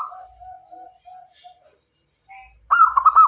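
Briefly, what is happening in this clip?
Male zebra dove (local perkutut) singing.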